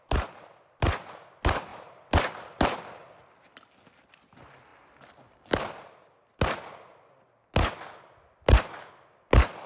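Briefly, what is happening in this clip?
Smith & Wesson M&P 2.0 pistol fired in a rapid competition string.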